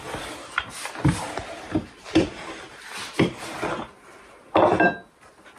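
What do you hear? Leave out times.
Wooden rolling pin rolling pie crust dough on a floured wooden board.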